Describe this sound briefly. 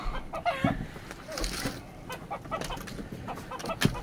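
Domestic chickens clucking, a few short calls spread through, among scattered clicks and knocks.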